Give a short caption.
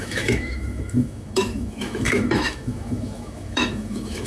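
Metal spoons clinking and knocking against glass bowls and a glass baking dish as oiled, spiced potato chunks are stirred and spooned out: irregular sharp clinks, about fifteen of them, with soft scraping in between.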